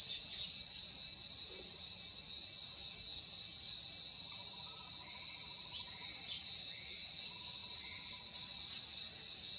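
Steady, shrill drone of a chorus of insects, unbroken throughout, with a few faint short calls partway through.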